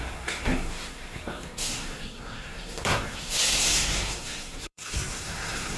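Handling noises at a dining table: light knocks and scrapes as dishes and a food cover are moved, with a sudden louder knock just after the sound cuts out for a moment near the end.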